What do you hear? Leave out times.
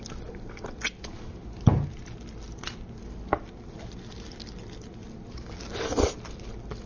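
Close-up eating: wet chewing and smacking as braised pork rib meat is torn from the bone and eaten by hand in plastic gloves. Many short clicks.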